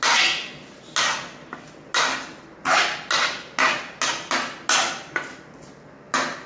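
Metal spoon knocking and scraping against a nonstick frying pan as sliced snake gourd is stirred: about a dozen sharp knocks at an uneven pace, each ringing briefly, starting about half a second in.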